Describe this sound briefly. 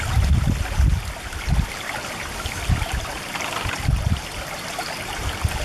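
A shallow stream trickling and gurgling over stones, steady throughout.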